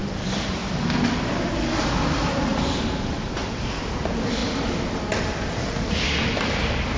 unterhalb der freitragenden wendeltreppe mit 164 gusseisernen stufen
beneath the spiral stair
the city, the country & me: october, 2008